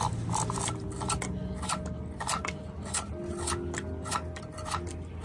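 Watermelon rind being sliced on a curved iron blade fixed to a wooden board: short crisp cutting clicks, about two a second at an uneven pace.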